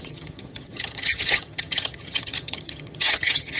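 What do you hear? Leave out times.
Foil trading-card pack wrappers being torn open and crinkled by hand, in three bouts of tearing and crumpling with short lulls between.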